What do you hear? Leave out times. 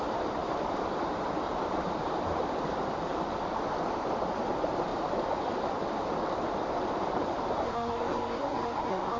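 Fast-flowing river current rushing steadily, an even wash of water noise.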